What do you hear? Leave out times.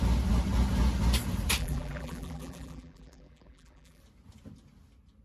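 Twin-turbo destroked 6-litre V8 of a 1957 Chevy pickup running with a steady low rumble, heard from inside the cab.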